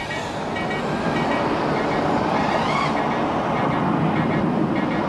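Motors and propellers of a 5-inch FPV freestyle quadcopter in flight: a dense, steady whirr whose pitch rises briefly with the throttle about three seconds in.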